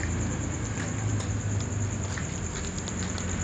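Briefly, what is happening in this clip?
Cats crunching dry kibble close up: a run of small, irregular crunches and clicks as they chew and pick pellets off a board.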